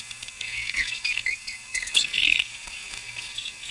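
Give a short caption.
Small birds chirping and twittering in repeated bursts of quick high chirps.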